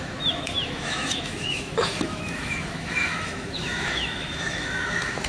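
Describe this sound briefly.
Birds calling in the background with short chirps repeated several times, over a steady low background noise, and a few sharp clicks.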